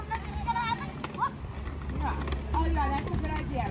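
Children's high-pitched voices calling and chattering, over the low rumble of inline skate wheels rolling on a paved path.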